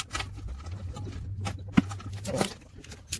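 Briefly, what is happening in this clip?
Brake pads being handled and fitted into a car's rear disc-brake caliper carrier: a run of irregular metal clicks and taps, over a steady low hum.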